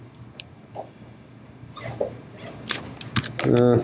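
A few faint, sharp clicks in a quiet room: one about half a second in and a quick cluster near the end. A short spoken "uh" follows right at the end.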